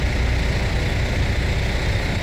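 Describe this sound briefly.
Steady low engine rumble from nearby vehicles.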